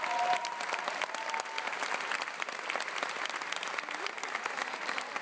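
Audience applauding after a live performance: dense, steady clapping from a large crowd.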